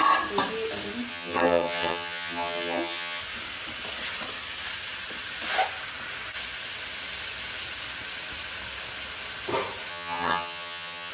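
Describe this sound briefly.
Metal slotted spatula stirring and scraping chicken curry with potatoes and tomatoes in an aluminium kadai. A steady frying sizzle runs under it, with about nine separate scrapes and clanks of the spatula against the pan.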